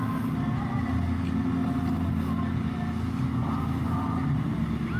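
A steady low motor hum, like an engine running nearby, lasting throughout, with faint distant voices over it.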